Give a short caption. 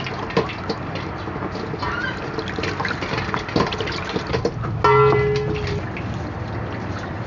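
Water splashing and trickling into a steel bowl as boiled duck eggs are scrubbed with a sponge, with small knocks of the eggs and bowl.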